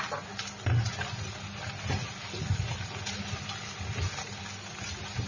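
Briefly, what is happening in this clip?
Chopped onion, carrot and potato sizzling steadily as they fry in a stainless steel pot.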